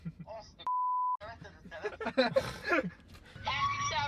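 A single steady high-pitched beep lasting about half a second, a little under a second in, with the speech muted beneath it: an edited-in censor bleep covering a spoken word. Talking resumes right after it.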